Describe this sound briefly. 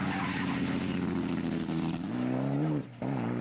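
Rally car engine running hard at high revs, with tyre and gravel noise.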